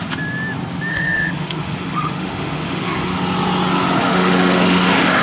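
A motor vehicle passing, its engine growing louder toward the end and loudest as it goes by. A few short, high chirps sound near the start.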